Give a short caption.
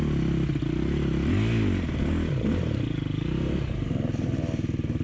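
Enduro motorcycle engine running, its revs rising and falling repeatedly as it is worked over loose rock, with stones clattering under the tyres.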